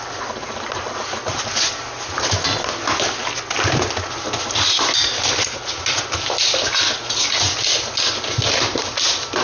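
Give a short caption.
A black standard poodle and a red standard poodle puppy playing on a tiled floor. Irregular quick clicks and scuffles, many in a row, from claws on tile and toys being knocked about.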